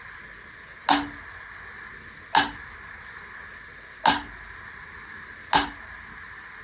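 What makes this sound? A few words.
metronome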